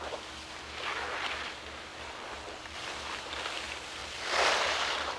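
Skis swishing across snow in several rushes, the loudest about four and a half seconds in, over a steady low hum.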